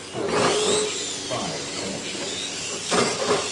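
Motors of 1/8-scale RC racing motorcycles whining as they lap, the high pitch gliding up and down as they speed up, slow and pass. There are two louder noisy surges, about half a second in and near the end.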